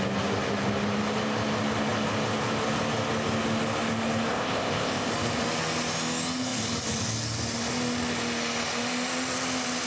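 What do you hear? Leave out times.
Diesel pickup truck engine running flat out under heavy load while pulling a weight-transfer sled.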